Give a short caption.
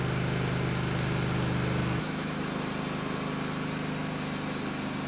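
Engine of a Wood-Mizer portable bandsaw mill running steadily under load as the band blade saws through a squared log.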